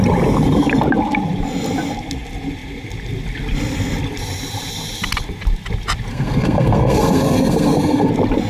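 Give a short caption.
A scuba diver breathing through a regulator underwater.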